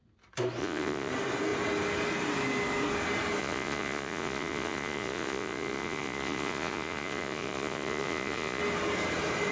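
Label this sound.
vacuum cleaner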